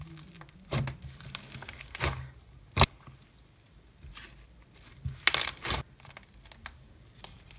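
Thick, creamy off-white slime being pressed, stretched and pulled apart by hand, giving faint scattered sticky crackles and tearing sounds, with a sharp crackle about two and a half seconds in and a cluster of them near six seconds.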